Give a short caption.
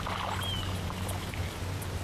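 A hooked speckled trout splashing at the surface as it is reeled to the bank and swung out of the water, with several irregular splashes. Short high chirps come now and then over a low steady hum.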